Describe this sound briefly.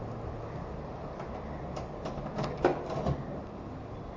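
Steady low background rumble.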